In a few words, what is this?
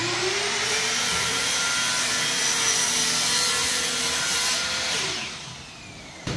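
power tool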